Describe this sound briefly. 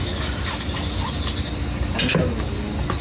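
Knife working into a bluefin tuna's head and gill area: a run of short, sharp clicks and scrapes as the blade meets bone.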